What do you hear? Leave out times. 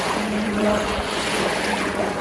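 Small sea waves washing and lapping over rocks and seaweed along a rocky shoreline, swelling and easing in gentle surges, with a faint low hum underneath that comes and goes.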